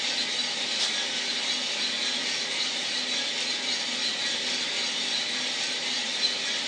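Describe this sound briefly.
1 kg Mill City drum coffee roaster running steadily: an even rush of air over a steady motor hum, with a few faint ticks scattered through.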